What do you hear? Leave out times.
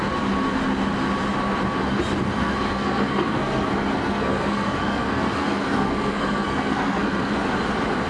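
Running noise inside a JR East 209-500 series GTO-inverter electric train's motor car at a steady speed. A dense rumble of wheels on rail carries several steady hum and whine tones that hold their pitch without rising or falling.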